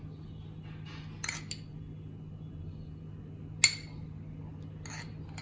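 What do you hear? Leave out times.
Steel spoon clinking against glass bowls while condensed milk is spooned into whipped cream: a few scattered light clinks.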